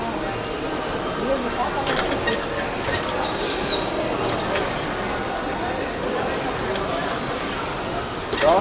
Nova Gorica, Slovenija, Kulandija - Vratca u Q